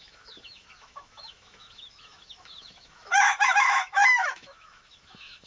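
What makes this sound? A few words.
chicken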